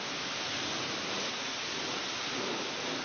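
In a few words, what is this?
pressure washer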